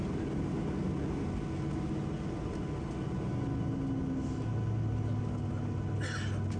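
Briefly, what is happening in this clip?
Cabin noise inside a Boeing 737-800 taxiing after landing: its CFM56 engines run at low taxi power as a steady drone.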